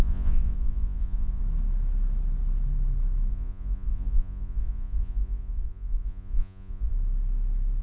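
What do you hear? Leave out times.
Steady low rumble of a New Routemaster diesel-electric hybrid double-decker bus driving, heard from inside on the upper deck, with a few faint clicks.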